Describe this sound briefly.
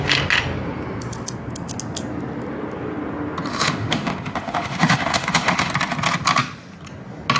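Irregular small clicks and light metallic clinks of a screwdriver seating and turning the screws of CPU-cooler mounting brackets on a motherboard.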